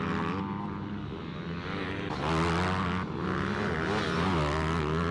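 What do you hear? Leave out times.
Minibike racing engines revving hard, their pitch rising and falling again and again as the bikes accelerate and back off through the turns.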